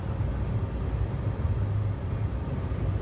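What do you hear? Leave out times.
Cessna 208 Caravan amphibian's single turboprop engine and propeller droning steadily, heard from inside the cockpit on a low approach over water.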